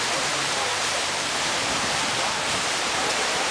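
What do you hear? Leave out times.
Several swimmers splashing as they race front crawl, a steady rush of churning water that echoes around an indoor pool hall.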